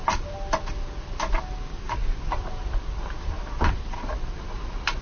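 Irregular light clicks and taps of a screwdriver and small parts being handled against a mini lathe's end cover, about eight in all, with one sharper knock nearly three and a half seconds in.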